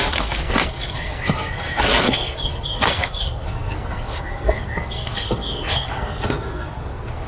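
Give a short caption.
Scattered crackling, rustling and clicking of footsteps on wood-chip mulch and of a black plastic plant pot being handled and tipped to slide out a banana plant's root ball, over a faint steady low rumble.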